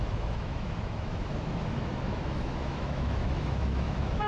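Steady rush of storm wind and rain with traffic on a wet city street, wind buffeting the microphone. A car horn gives one short toot near the end.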